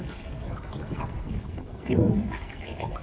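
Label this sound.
kayak paddle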